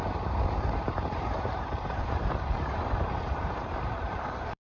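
Wind rumbling on the microphone as the camera moves along the road: a steady low rumble with hiss that cuts off suddenly near the end.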